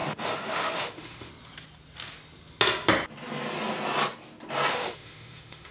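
Utility knife blade drawn along the edge of a thin wooden strip, slicing tape flush with the wood in a few separate scraping strokes.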